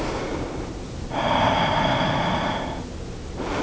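Slow, deep breathing of a person holding a yoga pose: a faint breath, then a longer, louder breath starting about a second in and lasting a couple of seconds.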